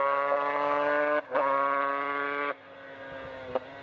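A 500cc two-stroke Grand Prix racing motorcycle's engine at high revs, with one short break in the note about one and a half seconds in. At close to three seconds the sound drops sharply and carries on much fainter and lower in pitch as the bike moves away.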